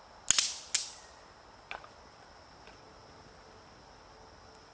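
Dry wood cracking sharply at a small campfire: three loud cracks in the first second and a smaller one about two seconds in. Insects make a steady high hum throughout.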